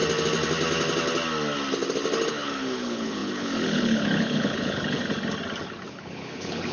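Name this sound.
motorcycle engine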